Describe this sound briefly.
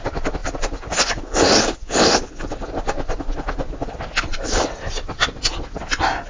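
A person eating close to the microphone.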